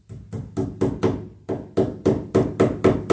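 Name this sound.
hammer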